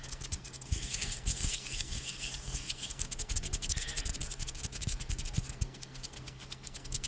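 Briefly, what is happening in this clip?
Fast, aggressive ASMR hand sounds close to a microphone: hands rubbing and fluttering in quick crackling, rustling strokes over a low steady hum.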